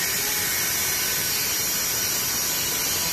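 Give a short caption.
Angle grinder with a cut-off disc cutting through steel angle bar.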